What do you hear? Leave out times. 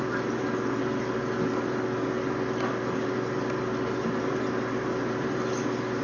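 A steady low hum with a faint constant tone, like a small motor or appliance running, with a few faint ticks.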